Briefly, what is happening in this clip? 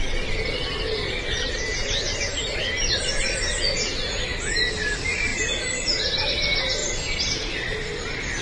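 Birds chirping and trilling over a steady outdoor background hiss.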